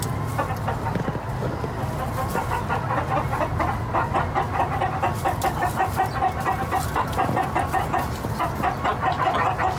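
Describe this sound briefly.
Mule Train grey gamecock clucking in a quick, even rhythm.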